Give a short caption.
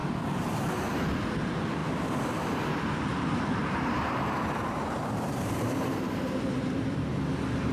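Vespa 946 RED scooter's single-cylinder engine running as it rides around carrying two people, under a heavy low rumble.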